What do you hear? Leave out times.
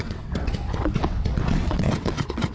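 Paintball markers firing: scattered sharp pops.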